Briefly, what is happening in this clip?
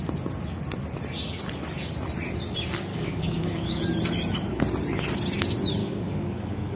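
Birds chirping now and then in short, high calls over a low outdoor background, with a few sharp clicks or taps.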